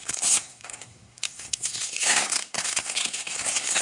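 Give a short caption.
Panini sticker packet wrapper being torn open and crinkled by hand.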